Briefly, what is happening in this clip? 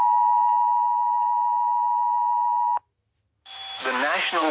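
Emergency Alert System SAME data tones: six buzzing bursts.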